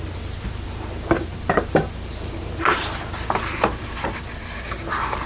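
A hardcover picture book being handled: the cover opened and its stiff pages turned, with faint rustles and small taps and one sharper click about three seconds in.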